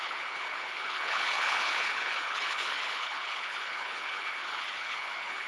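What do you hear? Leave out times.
Brushless electric motor and pusher propeller of a Bixler 1.1 foam RC plane, heard from its onboard action camera: a steady whine over loud wind rush.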